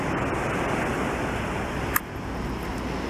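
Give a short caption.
Surf breaking and washing up a beach: a steady rush that swells and eases several times as the waves come in. A few brief sharp clicks cut through it.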